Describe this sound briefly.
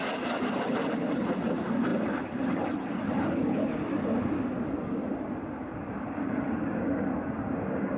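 BAE Systems Hawk jet's Rolls-Royce Turbomeca Adour turbofan passing low, a loud roar whose high end fades as the jet climbs away.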